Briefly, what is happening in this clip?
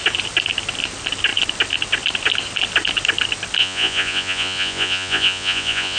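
Ferret eating from a stainless steel bowl.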